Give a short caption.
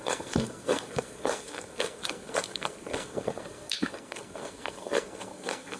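Close-miked eating by hand: steady chewing and crunching of rice, chicken curry and raw red onion, with many small sharp clicks and a few louder crunches.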